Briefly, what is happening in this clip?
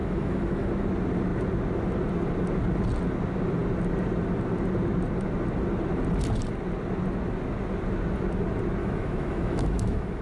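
A car driving, heard from inside the cabin: steady engine hum and road and tyre noise.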